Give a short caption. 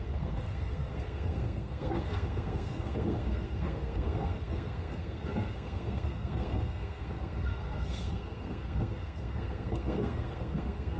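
E233 series electric multiple unit running along the track, heard from inside the driver's cab: a steady low rumble with repeated clicks as the wheels cross rail joints.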